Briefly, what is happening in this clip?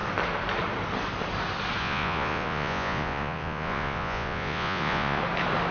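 Ice hockey game in play.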